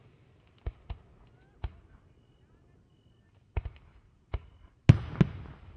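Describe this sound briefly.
Aerial firework shells bursting in a series of sharp bangs, each trailing off in echo.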